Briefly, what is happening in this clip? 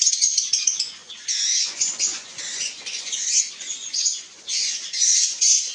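Blue masked lovebirds chattering in a nest box, a dense, rapid, high-pitched twittering that goes on almost without a break.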